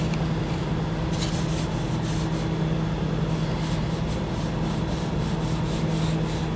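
Paintbrush stroking across a painting: faint, uneven rubbing strokes over a steady low hum.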